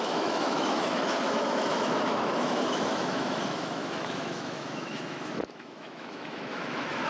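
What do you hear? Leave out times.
Road traffic passing by.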